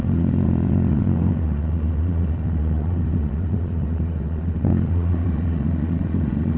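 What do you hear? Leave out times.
Harley-Davidson Sportster 883 Iron's air-cooled V-twin running through Cobra slip-on mufflers while riding.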